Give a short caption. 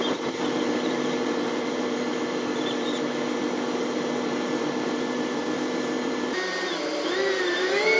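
Diesel engine and hydraulic drive of a Liebherr LTM 11200-9.1 mobile crane running at steady revs, the pitch jumping to a new level several times.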